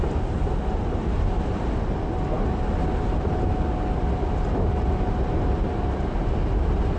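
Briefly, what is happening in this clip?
Hankyu 8000-series electric train with Toshiba GTO-VVVF drive running along the line, heard from inside the car.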